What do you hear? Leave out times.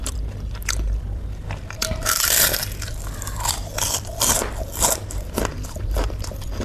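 Close-miked eating sounds: crisp bites and chewing, crunching raw vegetables including cauliflower florets. Many short crackles throughout.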